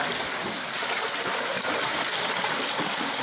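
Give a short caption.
Small sea waves washing against a rocky shore.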